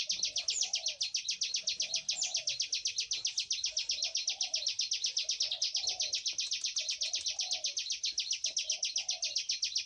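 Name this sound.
prinia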